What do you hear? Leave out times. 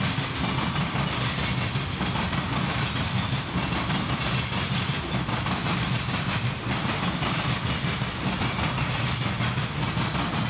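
Coal hopper cars of a freight train rolling past, the steel wheels making a steady heavy rumble and clatter on the rails.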